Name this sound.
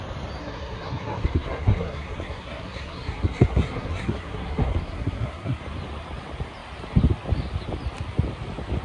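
birds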